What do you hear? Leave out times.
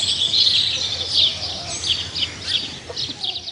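A dense chorus of small birds chirping and twittering rapidly and continuously.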